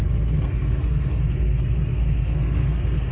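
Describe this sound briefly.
Car engine and road noise heard from inside a moving car's cabin: a steady low rumble.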